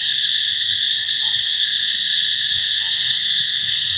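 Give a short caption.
A steady, high-pitched chorus of calling animals, with faint short calls at a lower pitch scattered through it.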